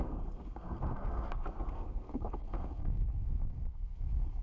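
Plastic kayak hull scraping and grinding over shoreline gravel as it is pushed off into the water, with scattered stone clicks, the scraping easing after about two and a half seconds. Wind rumbles on the microphone throughout.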